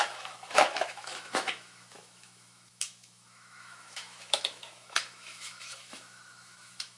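Scattered clicks and light plastic knocks from hands handling a hobby RC truck, most of them in the first two seconds and then a few spaced out, over a faint steady hum.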